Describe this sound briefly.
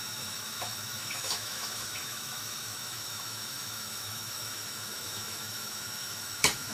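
A wide pan of rice water boiling steadily, with sharp clicks of a metal slotted ladle knocking against the steel pot as par-boiled basmati rice is scooped across.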